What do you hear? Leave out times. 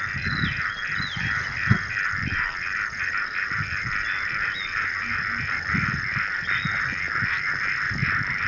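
A steady, rapidly pulsing chorus of calling animals over a high, steady whine, with short bird chirps now and then and irregular soft low thumps underneath.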